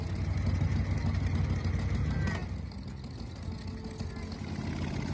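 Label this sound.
motorcycle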